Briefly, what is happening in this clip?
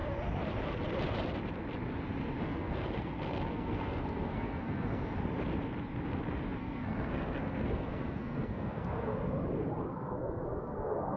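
Eurofighter Typhoon's twin EJ200 turbofans at taxi power: steady jet noise with a wavering whine.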